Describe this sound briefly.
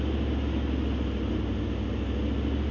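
Hitachi EX3600-6 hydraulic mining excavator working, heard up close on its deck: a loud, steady drone of its diesel engine and hydraulics. The engine note shifts slightly a few times as the machine moves.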